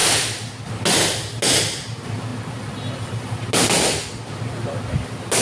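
Boxing gloves striking focus mitts: about eight sharp smacks in uneven groups, a few single hits then a quick flurry near the end, each echoing briefly in the gym.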